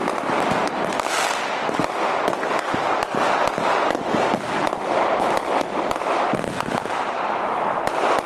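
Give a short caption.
Fireworks going off in a dense barrage.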